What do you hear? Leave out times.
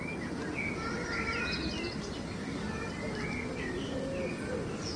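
Outdoor birdsong.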